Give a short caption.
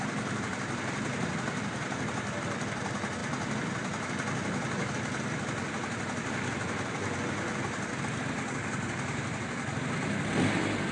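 Cocotaxi's small motor running while the open taxi rides in city traffic.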